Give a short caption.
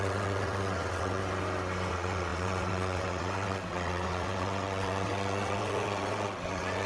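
Off-road pickup truck's engine running at steady, low revs while the truck crawls up a snowy track.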